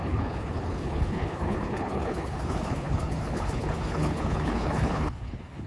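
Steady rumbling noise of a vehicle in motion, which drops off abruptly to a quieter hiss about four and a half seconds in.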